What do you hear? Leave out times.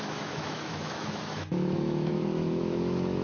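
Water pouring and rushing over a small stone weir.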